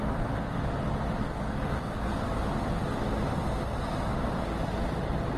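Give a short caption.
Docked passenger ferry's engines running with a steady, unchanging low drone.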